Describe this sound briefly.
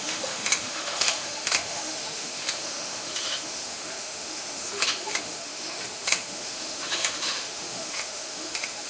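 Steady sizzling hiss of chicken tenders deep-frying in hot oil, with scattered sharp clicks and pops.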